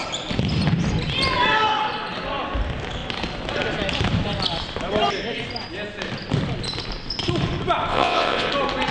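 Indoor futsal play in a sports hall: players calling out to each other, with the sharp knocks of the ball being kicked and bouncing on the hard court floor.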